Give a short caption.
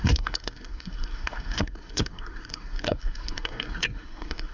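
Sea water sloshing against a camera held at the surface, with many sharp, irregular slaps and clicks as small waves hit it, over a muffled hiss.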